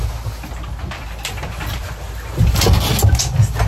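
Footsteps and small knocks of people moving about over a steady low hum, with a cluster of louder thumps about two and a half seconds in.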